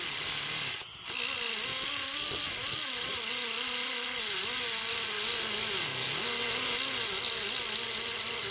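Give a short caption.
A small handheld abrasive cut-off wheel cutting through a steel bolt: a steady, loud, high grinding hiss, with the motor's pitch wavering as the wheel loads and unloads.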